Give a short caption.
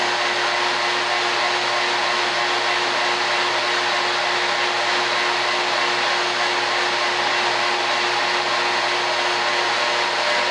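Shop vacuum running steadily, a constant rush of air with a steady motor hum.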